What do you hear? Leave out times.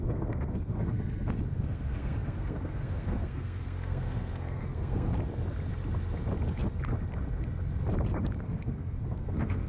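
Wind buffeting the microphone and wet-road rumble from a scooter riding in the rain, with scattered taps and clicks throughout.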